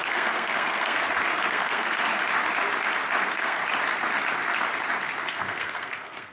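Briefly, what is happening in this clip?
An audience applauding.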